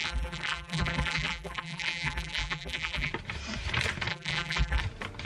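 Wrapping paper crinkling and crackling in quick, irregular bursts as it is folded and pressed by hand at the top of a wrapped gift box.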